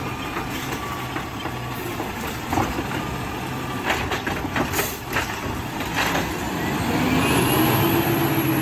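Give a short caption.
Autocar ACX garbage truck with a Dadee Scorpion automated side-loader body: the engine runs and revs up while the hydraulic arm dumps and sets down a recycling cart, with metallic clanks.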